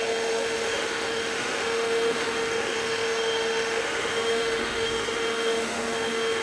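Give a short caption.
Hoover FloorMate hard-floor wet cleaner running steadily as it is pushed over the floor: a constant motor hum with a high whine above it.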